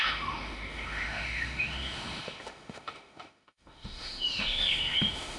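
Bird chirps and whistled calls. A short loud burst of noise comes just after the start, and the sound cuts out briefly in the middle before higher, falling whistles follow.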